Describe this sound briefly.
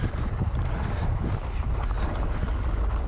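Mountain bike riding downhill over loose gravel and rock: continuous tyre crunch and rattle of the bike, with wind buffeting the microphone.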